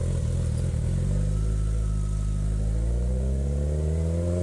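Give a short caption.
Suzuki GSX650F's inline-four engine heard from on board while riding, with wind rush. It runs steadily between stretches where it rises in pitch as the bike accelerates through the gears.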